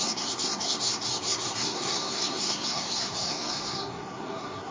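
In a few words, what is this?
file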